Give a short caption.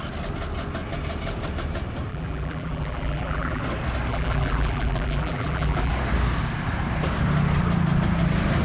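Wind rushing over the microphone on a moving TVS Scooty Pep+ scooter, with its small engine and tyres running underneath.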